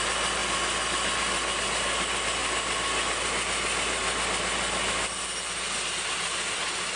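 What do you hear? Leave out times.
Log band sawmill running, a steady machine drone with a few fixed tones.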